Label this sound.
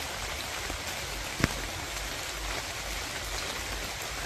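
rain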